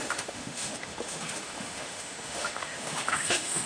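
Scattered footsteps and small knocks as people move about, irregular and not very loud, over a faint room background.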